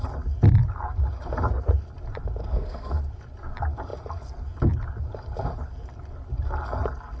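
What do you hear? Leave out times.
Single-blade paddle strokes driving an outrigger canoe (va'a): a splash and rush of water with each stroke.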